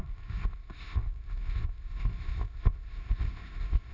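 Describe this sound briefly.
Windsurfer under sail through choppy surf: wind buffeting the boom-mounted camera in an uneven low rumble, with water splashing and chop slapping the board in irregular knocks.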